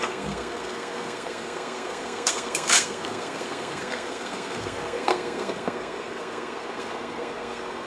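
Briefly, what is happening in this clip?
A metal ladle clinks against a stainless cooking pot and its lid now and then while sauce is spooned over a braising pork hock.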